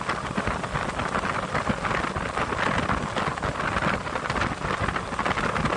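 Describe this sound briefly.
Motorboat under way: a steady rush of water along the hull and engine noise, with wind on the microphone.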